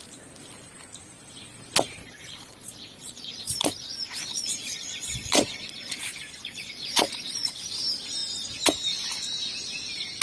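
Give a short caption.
Wooden pestle pounding onions and dried red chillies in a wooden mortar, making lunu miris.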